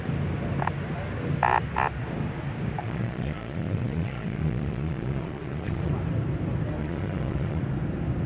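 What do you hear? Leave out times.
Outdoor background sound: a steady low rumble.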